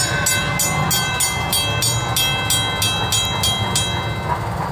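Railroad crossing bell ringing at about three strikes a second, stopping about four seconds in, over the low rumble of a passing train.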